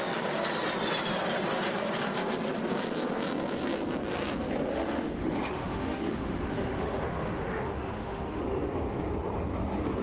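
Jet engine noise from a Navy F/A-18 Super Hornet flying overhead, loud and steady. A high whine falls in pitch over the first two seconds, and a deeper rumble builds in the second half.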